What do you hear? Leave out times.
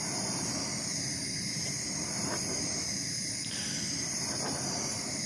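Handheld gas torch burning steadily with an even hiss as its flame heats the edge of a plastic lens blank to soften it for bending, with a few faint ticks.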